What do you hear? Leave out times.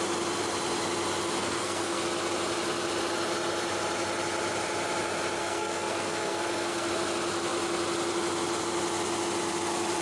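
A diesel farm engine running steadily at a constant speed, an even drone with one strong steady tone and no change in pitch.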